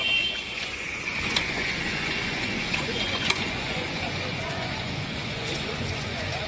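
Steady rumble of busy city road traffic, with background voices and a few short clicks.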